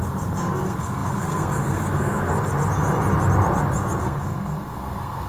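Distant Boeing 737-800 airliner's jet engines rumbling on approach, swelling slightly about three and a half seconds in. Over it runs a rapid high-pitched ticking that stops about four and a half seconds in.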